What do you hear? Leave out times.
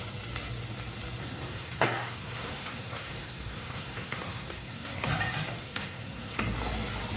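Sliced onions frying in hot oil in a pan, a steady sizzle.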